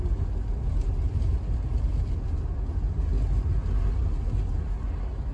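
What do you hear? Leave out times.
Steady low road and engine rumble heard from inside a taxi's cabin as it drives along a road.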